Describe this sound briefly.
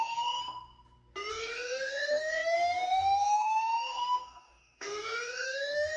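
Fire alarm evacuation tone from a Silent Knight SK6820EVS voice system's speakers.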